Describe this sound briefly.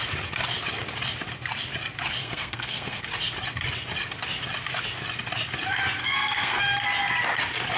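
Hand-operated bicycle pump forcing air through its needle into a corked plastic bottle.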